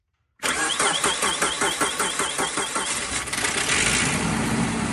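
Chevrolet Tracker engine being cranked by its starter, with a rhythmic chugging of about four to five pulses a second, then catching about four seconds in and settling into a steady run. This is a cold start after the engine had sat for a week.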